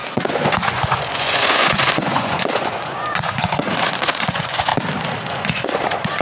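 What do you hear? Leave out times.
Fireworks display.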